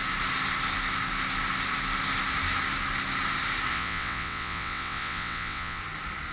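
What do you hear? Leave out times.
Polaris snowmobile engine running under way.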